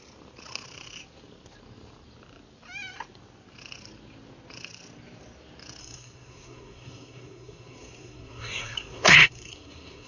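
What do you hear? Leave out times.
A cat close to the microphone makes a low, steady rumble while eating a piece of meat.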